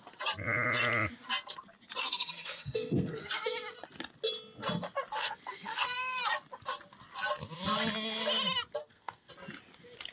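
Goats bleating again and again in quavering calls about a second long, with clinking livestock bells and scattered clicks between the calls.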